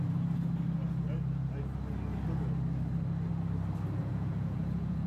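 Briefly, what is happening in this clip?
City street sound: a steady low hum of vehicle engines and traffic, with people talking in the background.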